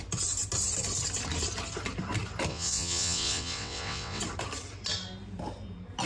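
Wire whisk beating runny chickpea-flour batter in a stainless steel bowl, a continuous wet scraping and clinking against the metal, whisked smooth to get rid of lumps. The whisking stops about five seconds in with a sharp clack, and a fainter clack follows a second later.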